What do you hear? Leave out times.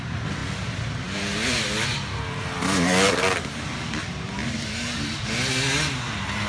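Off-road dirt bike engines revving hard as riders pass one after another on a dirt trail, the pitch climbing and dropping with each burst of throttle, several times over.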